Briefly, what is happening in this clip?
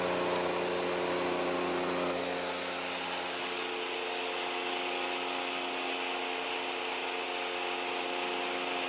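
Homemade wire-stripping machine running: its electric motor and worm-gear reducer hum steadily with several steady tones while a thick 500 MCM cable is pulled through the cutting wheel.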